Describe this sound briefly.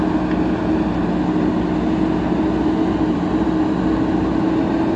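JCB 3DX backhoe loader's diesel engine running steadily while its backhoe works in gravel.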